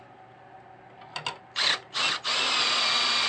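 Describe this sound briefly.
Power drill boring into a garden tractor's steel frame, run in bursts of a steady whine.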